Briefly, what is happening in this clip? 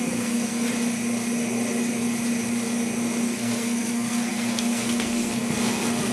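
A steady mechanical hum, with a few sharp clicks.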